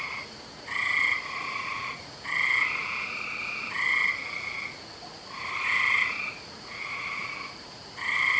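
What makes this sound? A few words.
frog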